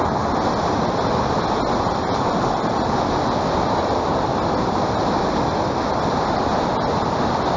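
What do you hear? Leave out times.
Fast river water rushing over rocks in a small whitewater cascade close to the microphone: a steady, loud rush.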